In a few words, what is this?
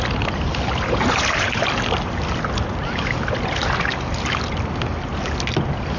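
kayak paddle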